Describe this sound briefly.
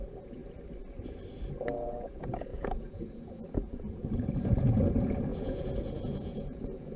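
Scuba diver breathing through a regulator underwater.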